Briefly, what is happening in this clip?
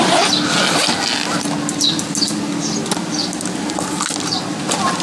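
Rustling and scraping of a fabric backpack and its nylon straps right against the microphone.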